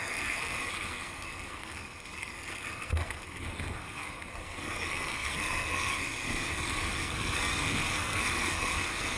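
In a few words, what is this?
wind and water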